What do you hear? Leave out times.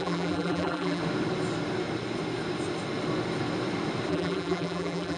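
Steady cabin roar of a Boeing 777-300ER climbing, its GE90 jet engines and the rushing air heard from a seat over the wing.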